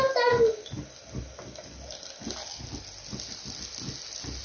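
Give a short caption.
Eggs and chopped herbs frying in a pan, a quiet irregular crackle of small pops.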